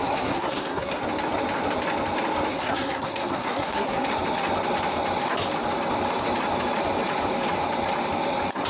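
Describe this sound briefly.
Tractor engine running steadily in a rapid, even rhythm.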